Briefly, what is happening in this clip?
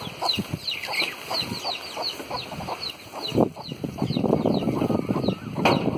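Chickens clucking.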